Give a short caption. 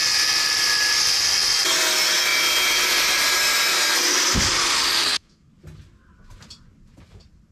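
Power tools working metal, running in long loud steady stretches that change abruptly from one cut to the next.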